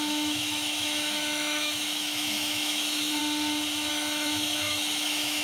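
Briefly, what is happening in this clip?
CNC router spindle running steadily with a constant tone while its V-bit cuts a carved pattern into a wooden board.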